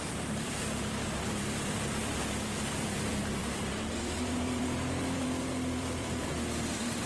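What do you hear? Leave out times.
Motorboat engine running steadily, its hum shifting up and down in pitch a few times, with wind buffeting the microphone and water rushing past the hull.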